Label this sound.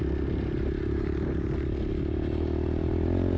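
motorcycle engine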